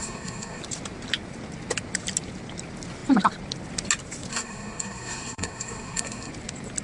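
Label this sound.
fork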